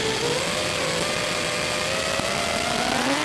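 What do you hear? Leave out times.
Brushless motors and 5-inch props of an FPV racing quadcopter whining in flight over a steady hiss, the pitch swinging up and down with the throttle.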